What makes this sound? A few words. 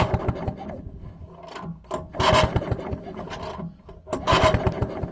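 recoil starter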